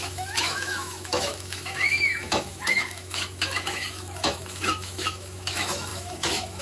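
A metal spatula scraping and clanking irregularly against a wok as fried rice is stir-fried over a gas flame, with frying sizzle and a steady low hum underneath.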